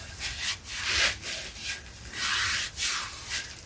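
Hands rubbing oil into a wooden karlakattai (Indian club): palms sliding over the oiled wood in several faint, soft swishing strokes.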